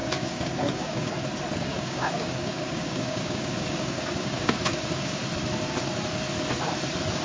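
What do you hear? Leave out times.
Beef and bamboo shoot strips sizzling in a wok over a gas burner, with a spatula now and then scraping and tapping against the pan in a few sharp clicks. A steady hum runs underneath.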